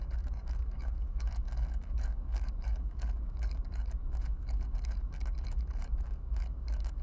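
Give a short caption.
Car driving, heard from the dashboard inside the cabin.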